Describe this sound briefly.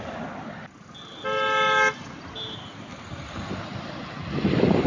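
Highway traffic going past.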